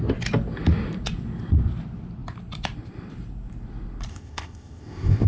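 Plastic clicks and knocks of USB charger bricks and a USB adapter being handled and pulled apart, with one louder knock a little under two seconds in.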